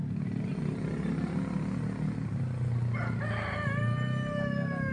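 A rooster crowing once, starting about three seconds in: one long call that holds its pitch and then falls away at the end. A steady low motor hum runs underneath.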